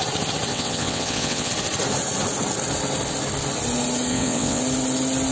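Mechano 2200 W, 160 bar pressure washer running, its jet of water hissing steadily against a motorcycle's rear wheel and hub. A steady low hum joins about four seconds in.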